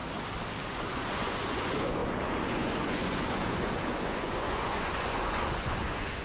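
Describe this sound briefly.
Sea waves washing and splashing against the boulders of a rock breakwater, with wind buffeting the microphone.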